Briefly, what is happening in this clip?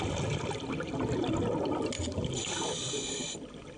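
Scuba diver breathing through a regulator underwater, over about five breaths.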